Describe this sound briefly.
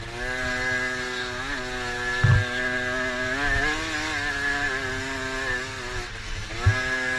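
Dirt bike engine, heard from the bike itself, revving up and down as it is ridden over a rough dirt course.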